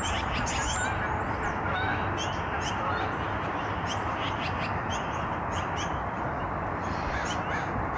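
Yellow-billed magpies calling, many short calls throughout, over a steady low background noise.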